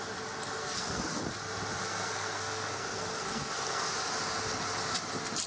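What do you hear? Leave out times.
South Western Railway third-rail electric multiple unit moving slowly along the platform: a steady motor hum over wheel and rail noise, with scattered sharp crackles from the collector shoes arcing on the icy third rail.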